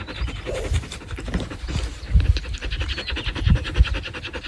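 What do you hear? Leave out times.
A dog panting rapidly with its mouth open.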